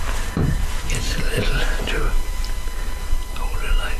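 A knock on the wooden workbench about half a second in, then soft handling of a plastic glue bottle and small wooden blocks, with quiet indistinct muttering.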